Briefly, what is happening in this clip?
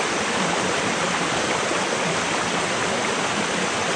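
Steady rushing of a rocky forest stream, water running over stones.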